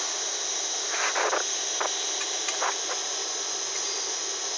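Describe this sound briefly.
Steady factory hiss.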